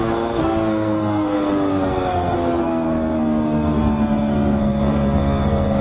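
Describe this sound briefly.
Yamaha R1's crossplane inline-four engine heard from onboard at speed, with wind rush.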